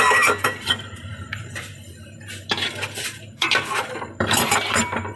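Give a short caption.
Metal ladle clinking and scraping against the side and bottom of a metal cooking pot as a simmering kadhi is stirred, in several short bursts.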